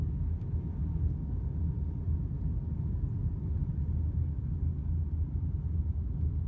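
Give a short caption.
Steady low rumble of an airliner's cabin during its descent to land: engine and airflow noise heard from inside the cabin.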